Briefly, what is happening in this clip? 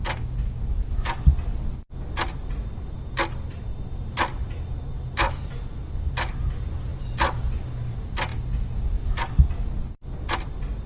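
Clock ticking at an even, steady rhythm, over a low hum.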